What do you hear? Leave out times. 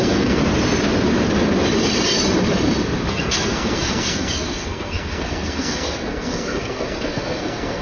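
Freight train rolling past: steel wheels running on the rail with a continuous rumble and clickety-clack over the rail joints, swelling and easing several times.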